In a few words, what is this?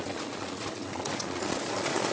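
newspaper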